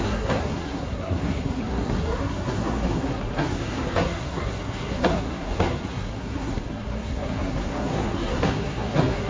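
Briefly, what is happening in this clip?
An electric commuter train crossing a steel truss bridge.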